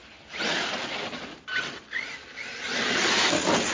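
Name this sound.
RC truck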